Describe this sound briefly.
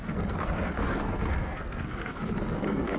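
Cube Stereo Hybrid 160 e-mountain bike riding a rough trail: tyres rolling and crunching over gravel and rocks, with frequent clicks and knocks from the bike rattling, and wind rumbling on the microphone.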